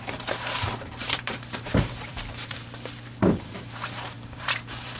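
Rustling and crinkling of bubble wrap and crumpled kraft packing paper as a wrapped item is pulled out of a cardboard box, with two dull thumps about two seconds and three and a half seconds in, the second the loudest. A faint low hum runs underneath.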